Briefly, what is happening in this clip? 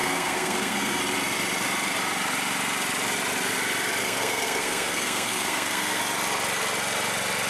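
Yamaha EF2800i inverter generator's small single-cylinder four-stroke engine running steadily in economy mode at a constant speed under the light load of a work light, with an even hum.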